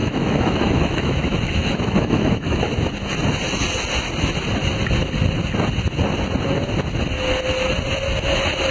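Wind buffeting the microphone over the rush of water along the hull of a racing sailboat under way at speed. A faint steady tone joins in near the end.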